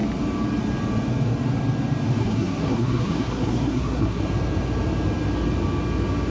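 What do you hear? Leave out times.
Steady drone of running machinery, low and even.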